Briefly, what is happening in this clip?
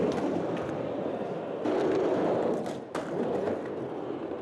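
Skateboard wheels rolling over a concrete skatepark floor: a loud, continuous rumble broken by a few sharp clicks and knocks from the board.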